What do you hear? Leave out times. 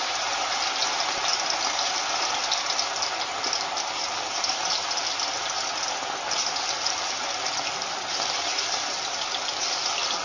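Marinated chicken pieces deep-frying in hot oil: a steady sizzle with fine, continuous crackling.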